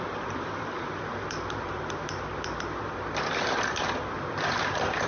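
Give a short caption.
Small plastic toy kitchen pieces being handled.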